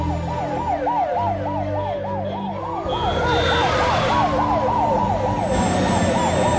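Police car siren on a fast yelp, sweeping up and down about four times a second, with a slower rising and falling wail overlapping it. A rushing hiss swells briefly about three and a half seconds in.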